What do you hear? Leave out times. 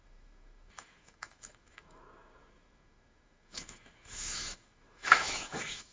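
A strip of masking tape being laid across the seam of two paper pattern sheets and rubbed down: a few light paper clicks.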